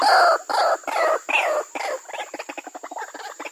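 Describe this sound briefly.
White-breasted waterhen calling.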